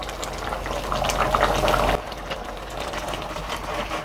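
Chayote and lentil sambar boiling in an aluminium pot, a steady bubbling with many small quick pops from bursting bubbles. It is louder for the first two seconds, then drops off suddenly.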